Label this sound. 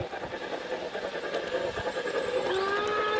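model train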